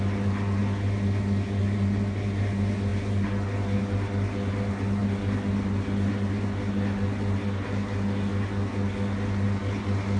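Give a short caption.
Steady low mechanical hum with a constant pitch.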